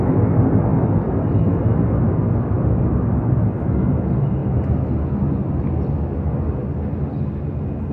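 Twin-engine jet airliner passing overhead, its engines making a steady rumble that fades evenly as the plane moves away.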